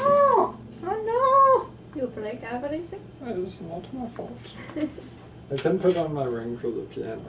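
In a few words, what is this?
voice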